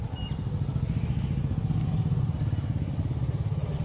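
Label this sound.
motorcycle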